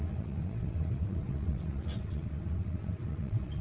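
Steady low rumble of laboratory ventilation, with a few faint clinks of glassware about one and a half to two seconds in as a dropper works in a test tube.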